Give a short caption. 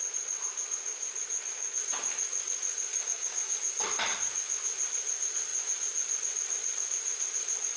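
A cricket chirping in a steady, high, rapidly pulsing trill, broken by two short pauses.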